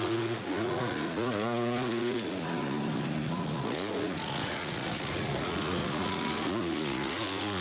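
Motocross dirt bike engines revving hard on the track, their pitch repeatedly climbing and dropping with the throttle.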